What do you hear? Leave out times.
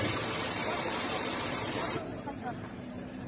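Voices of onlookers at a ship launch.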